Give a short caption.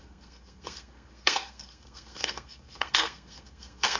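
A sheet of paper rustling and crackling in irregular short bursts as it is handled and a tiny Gerber GDC Zip Blade keychain knife is drawn against it. The blade scrapes rather than slicing cleanly: it is not sharp enough to cut the paper easily.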